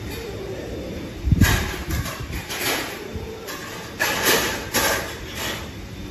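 Two cats mating: scuffling and knocks of the cats on the wooden board and caged mesh, with a heavy thump about one and a half seconds in and several short rustling bursts, over faint low yowling.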